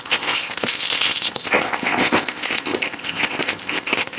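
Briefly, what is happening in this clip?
Close-miked biting and chewing of a crisp piece of pizza crust: irregular crunching and crackling with each chew, with softer wet chewing between.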